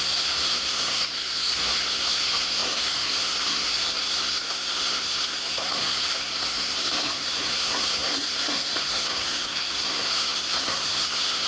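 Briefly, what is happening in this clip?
Heavy rain pouring down, a dense, steady hiss.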